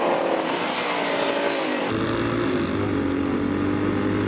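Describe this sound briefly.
Racing motorcycle engines revving hard as bikes run at speed, their pitch climbing and dropping through gear changes. The sound switches suddenly from one engine to another a few times.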